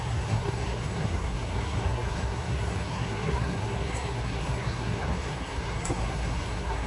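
Shallow stream flowing steadily over stones.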